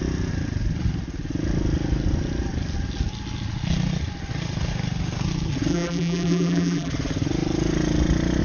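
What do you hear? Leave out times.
Pit bike's single-cylinder four-stroke engine being ridden hard, revving up and falling back again and again as the rider works the throttle and gears, with wind rushing over the helmet-camera microphone.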